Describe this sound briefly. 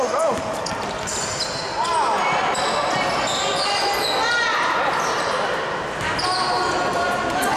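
Basketball game sounds in a gymnasium: many voices of players and spectators overlapping, with a basketball bouncing on the court.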